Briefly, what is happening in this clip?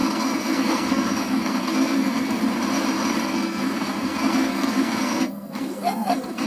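CNC router's stepper motors driving the axes through an automatic centre-finding probe cycle.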